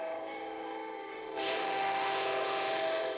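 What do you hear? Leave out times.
Amtrak P42DC diesel locomotive's multi-chime air horn blowing the grade-crossing signal.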